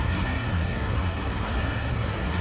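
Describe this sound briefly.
RS-25 liquid-hydrogen and liquid-oxygen rocket engine running at steady thrust during a long-duration hot-fire test.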